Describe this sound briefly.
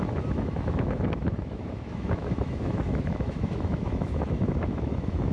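DEMU train running at speed, heard from the open side of the coach: a steady rumble of wheels on the rails.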